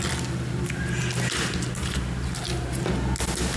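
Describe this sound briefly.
Hands kneading and pressing a mound of slime mixed with small foam beads: quiet squishing with irregular sharp little pops and crackles.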